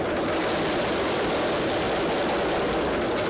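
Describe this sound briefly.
Large group drumming with sticks on upturned plastic barrels.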